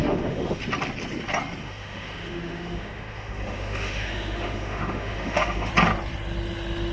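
Kubota U36-4 mini excavator digging: its diesel engine runs under load, with a pitched hum that comes and goes as the hydraulics work. The bucket scrapes and knocks through soil and stones, with the sharpest knock about five and a half seconds in.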